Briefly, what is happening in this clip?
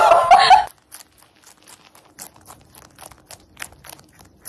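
Rabbit chewing a mouthful of leafy greens close to the microphone.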